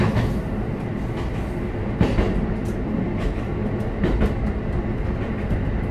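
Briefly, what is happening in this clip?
KiHa 54 diesel railcar running, heard from on board: a steady diesel engine drone.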